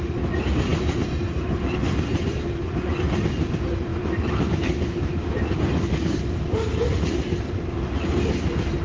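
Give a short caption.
Freight tank cars of an oil train rolling past close by.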